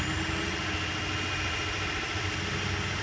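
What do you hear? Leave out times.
John Deere 304J compact wheel loader's diesel engine running steadily at a low hum.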